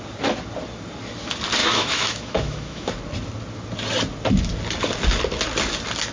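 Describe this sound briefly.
Plastic shrink wrap and cardboard packaging of a trading-card box crinkling and tearing under the hands, in irregular crackles and small clicks.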